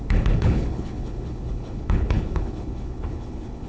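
Writing sounds: a quick run of three sharp taps and scratches about a third of a second in, then three more a little after two seconds, as a pen or chalk strikes and moves across a writing surface.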